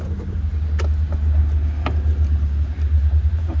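Steady low rumble, with faint clicks about one and two seconds in as a hose fitting on a camper's check valve is tightened by hand.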